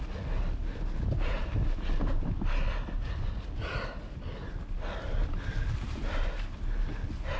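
Wind buffeting the microphone with a steady low rumble, over a cyclist's heavy, rhythmic breathing, with a hard breath roughly every second.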